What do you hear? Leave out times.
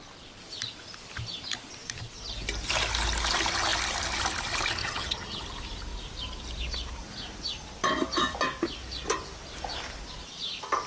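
A run of small clicks, knocks and quick ticking, with several bursts of rushing noise.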